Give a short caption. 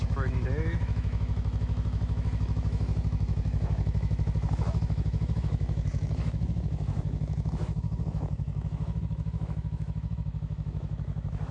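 Rotax 600 ACE three-cylinder four-stroke engine of a 2021 Ski-Doo Tundra LT snowmobile idling steadily in deep cold, its engine pre-warmed with a block heater.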